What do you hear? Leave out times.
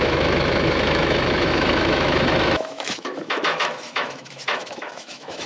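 Cordless impact wrench hammering on trailer wheel lug nuts in rapid bursts.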